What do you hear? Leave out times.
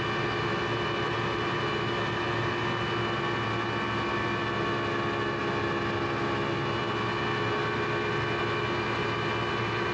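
Speedboat engine running steadily under way: a loud, unchanging drone with several steady whining tones over it.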